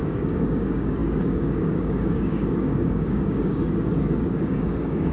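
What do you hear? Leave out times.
Steady cabin drone of an airliner in flight: engine and airflow noise as a deep, even rumble that does not change.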